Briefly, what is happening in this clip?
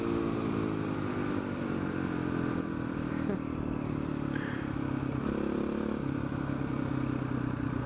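KTM 400 SXC single-cylinder four-stroke engine under way, its pitch climbing and dropping back several times as it accelerates and shifts.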